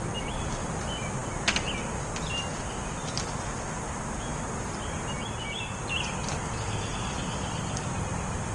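Outdoor ambience: a steady low rumble with small birds chirping now and then and a few faint sharp clicks.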